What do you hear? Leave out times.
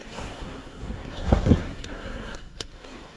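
Water sloshing around a fishing kayak.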